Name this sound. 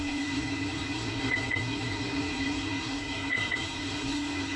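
dashcam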